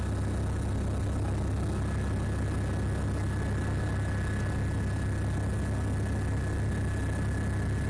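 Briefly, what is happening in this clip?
Helicopter heard from inside the cabin, its engine and rotor running steadily on the ground. A loud low drone with a thin, steady high whine over it.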